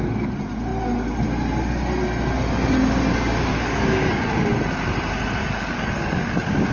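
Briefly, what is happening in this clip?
Diesel engine of a Terex TL100 compact wheel loader running as the machine drives and manoeuvres.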